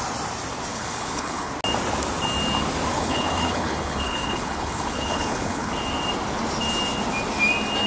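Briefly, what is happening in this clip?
Heavy truck diesel engines running with passing traffic.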